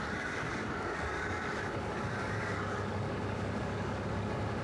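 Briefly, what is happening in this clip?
Steady engine drone of a vehicle running close by, holding level throughout.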